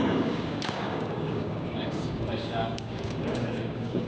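A compound bow shot: the string is released right at the start, and a single sharp crack follows a little under a second in as the arrow strikes the foam 3D target, over steady background chatter.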